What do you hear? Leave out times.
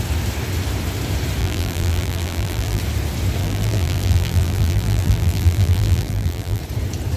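Heavy rain pouring onto a wet street, with cars passing over the wet pavement.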